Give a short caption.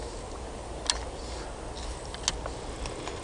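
Two sharp clicks from the angler's rod and baitcasting reel.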